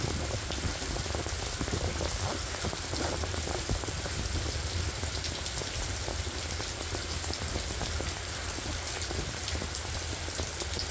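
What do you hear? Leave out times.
Steady spring rain falling, many small drop ticks over an even hiss, with a low rumble underneath.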